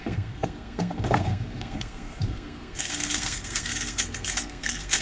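Plastic clicking and clattering of 3x3 speedcubes being handled and set down on a desk, with light knocks as the cubes and their cover boxes go down. From about three seconds in, a dense run of rapid clicks.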